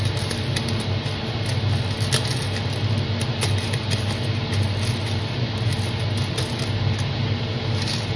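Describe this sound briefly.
Crushed mirror glass being sprinkled from a plastic cup into a silicone coaster mold: a light, irregular patter with a few faint ticks, over a steady low hum.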